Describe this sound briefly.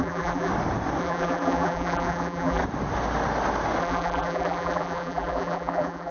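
Class 222 Meridian diesel multiple unit running through at speed.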